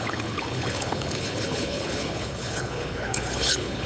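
A big knife scraping scales off a large whole fish: repeated rasping scrapes with small clicks, the loudest and longest scrape about three and a half seconds in.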